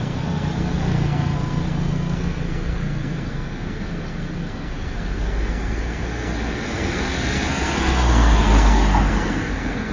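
Town street traffic: a low engine rumble of a car moving slowly past. The rumble swells to its loudest about eight seconds in.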